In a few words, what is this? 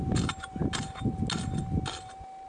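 pick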